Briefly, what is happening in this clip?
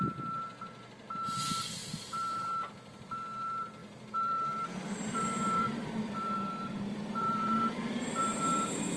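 Terminal yard tractor backing up.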